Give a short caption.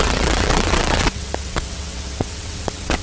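Hiss and low hum of an old analogue video recording, with no other sound in it. The hiss cuts out abruptly several times to a quieter hum, and scattered clicks fall in the quieter stretches.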